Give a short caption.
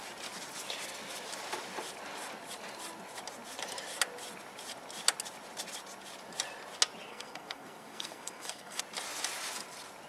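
Gloved hands working a socket and ratchet on an ignition coil hold-down bolt.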